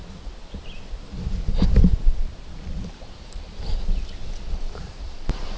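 Wind rumbling on an outdoor camera microphone, with rustling handling noise, a louder scuff about one and a half seconds in and a short click near the end.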